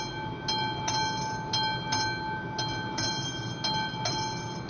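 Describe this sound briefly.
Level-crossing warning bell.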